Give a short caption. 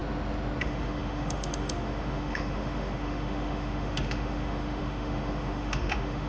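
Computer keyboard keys and mouse buttons clicking in short clusters of a few quick taps.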